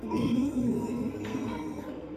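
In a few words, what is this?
throat clearing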